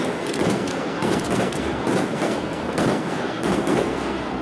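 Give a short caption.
Fireworks finale: a dense, rapid barrage of aerial shell bursts.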